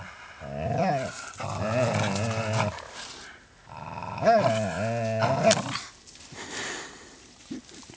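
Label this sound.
dog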